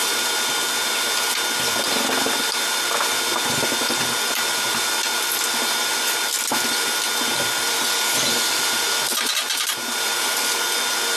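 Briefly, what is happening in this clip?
Handling noise on a pine medicine cabinet: a few sharp knocks and clicks as things are moved against its wooden shelves.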